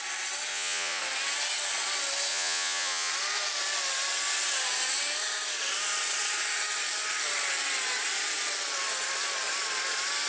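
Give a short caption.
Chainsaw running at high revs and cutting wood, its pitch wavering as the chain bites.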